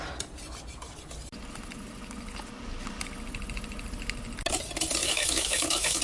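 Wire whisk stirring a thick mix of Jell-O and whipped topping in a mixing bowl: faint soft stirring at first, then about four and a half seconds in, faster whipping with rapid scraping clicks of the wires against the bowl.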